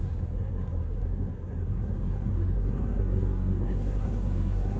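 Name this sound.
tractor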